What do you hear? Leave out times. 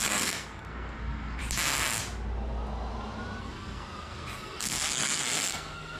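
Welder laying three short tack welds on a steel roof rack.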